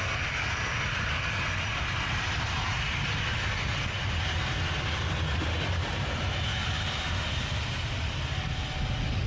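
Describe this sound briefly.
Boeing 737-800 presidential jet's CFM56-7B turbofan engines running at taxi power as it taxis and turns on the runway.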